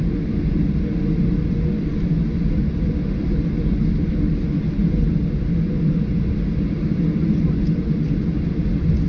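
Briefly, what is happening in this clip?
Steady low rumble of a Boeing 737-800 in flight or on the ground, the noise of its CFM56-7B engines and airflow heard inside the passenger cabin, unchanging in pitch and level.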